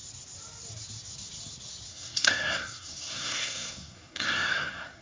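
Handheld board eraser wiping marker writing off a board: faint scratchy back-and-forth rubbing, then three louder wipes in the second half.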